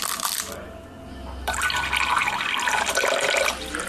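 Crinkling for the first moment, then after a click, water running into a small container for about two seconds, getting fuller-sounding near the end before it stops.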